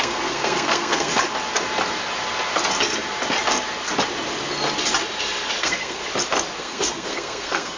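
Articulated tram rolling slowly over rail joints and points, its wheels giving irregular clicks and clanks over a steady running rumble.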